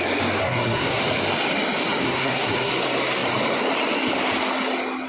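Fast water rushing down a narrow concrete channel, a steady churning rush with white water breaking and splashing around a child sitting in the flow. It eases off slightly near the end.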